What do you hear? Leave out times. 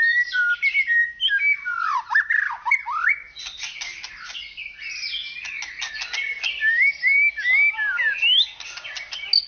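White-rumped shama singing a long, varied run of quick whistled phrases that sweep up and down, mixed with sharp clicks, broken by a few short pauses.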